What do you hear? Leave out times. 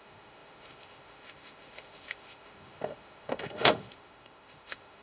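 Light clicks and rattles of a plastic PEX deburring and depth-gauge tool and a marker being handled against PEX tubing.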